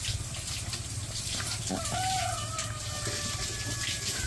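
A rooster crowing once, faintly: one long, slowly falling call that starts about two seconds in and is cut off abruptly near the end.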